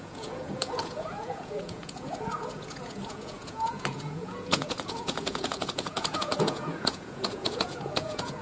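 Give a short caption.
A small foam sponge dabbing paint through a plastic stencil onto card on a tabletop.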